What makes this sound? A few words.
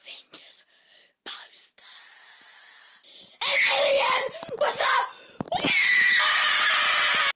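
child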